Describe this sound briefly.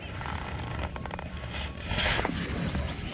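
Wind rumbling on the microphone.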